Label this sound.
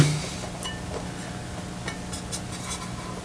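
turntable handling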